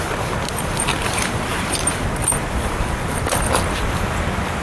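A few light clicks and clinks of small hard objects being handled, the three sharpest about two and three seconds in, over a low steady rumble.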